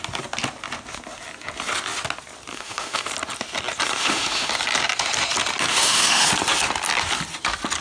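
Cardboard toy packaging being torn and crumpled by hand: a string of crackles and short rips that grows busier and louder in the second half.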